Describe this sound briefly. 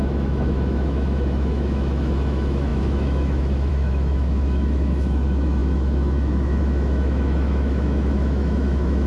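Cabin drone of a NOAA WP-3D Orion's four turboprop engines in flight: a loud, steady low hum with a few thin, steady high whining tones over it.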